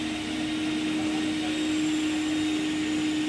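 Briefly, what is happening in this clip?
Carpet-cleaning vacuum motors running steadily: a constant hum with a rushing hiss of suction as water is drawn up out of the carpet into the machine's tank.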